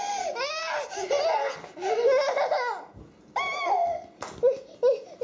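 A toddler squealing and laughing in a string of high-pitched bursts.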